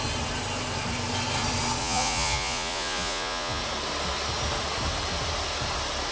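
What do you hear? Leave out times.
Table saw running steadily at full speed.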